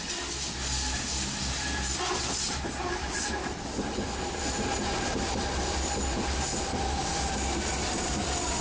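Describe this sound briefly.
Berlin U-Bahn Type G train running into the station and braking.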